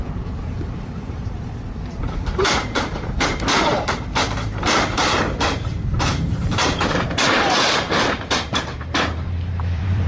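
Irregular thuds and knocks of wrestlers grappling and hitting the ring mat, over a low wind rumble on the microphone. A vehicle engine's low, steady hum comes in near the end.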